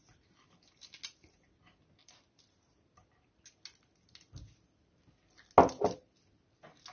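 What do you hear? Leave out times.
Hands squeezing and mashing soft margarine with oil in a glazed ceramic dish: scattered squishes and short knocks against the dish, with quiet stretches between.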